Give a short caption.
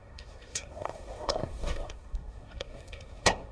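Scattered sharp clicks and short metallic rattles of bolts and knobs being handled and fitted while the handle is mounted on a pressure washer frame, over a low steady background hum.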